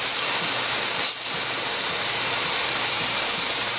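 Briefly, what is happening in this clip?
Small bench belt grinder running steadily, its narrow sanding belt grinding a knife's handle scales flush after epoxying, a continuous sanding noise over the motor's hum.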